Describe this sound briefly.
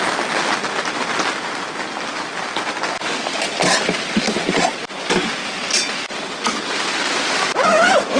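Rain pattering steadily on the tent, with a string of sharp clicks and knocks as a folding camping table with steel rails and wooden end bars is set up.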